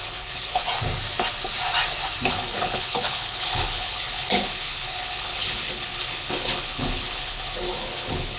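Spice paste frying in hot oil in a wok, sizzling steadily while a wooden spatula stirs and scrapes it. Soft knocks of the spatula on the pan are heard, with one sharper tap about four seconds in. This is the masala being fried down (kashano) before the fish goes in.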